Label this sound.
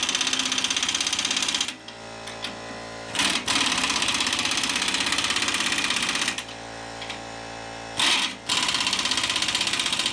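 impact wrench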